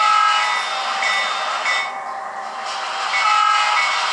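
Train sound with the model GP38-2 diesel locomotive moving slowly: a steady hiss with short tones coming and going, thin and without bass. The hiss drops away briefly a little past halfway and then returns.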